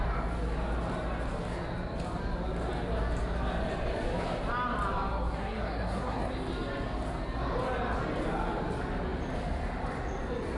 Keelung, Taiwan - inside the Visitor Center
inside the Visitor Center, Sony PCM D50 + Soundman OKM II